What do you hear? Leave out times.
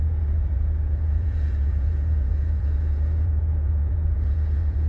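Steady low drone of engine and road noise inside the cabin of a Toyota MR2 driving along at an even pace.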